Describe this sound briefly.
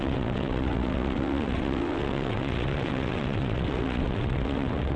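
Motocross bike engine heard from on board during a race, loud and unbroken, its pitch rising and falling as the rider opens and rolls off the throttle through turns and straights.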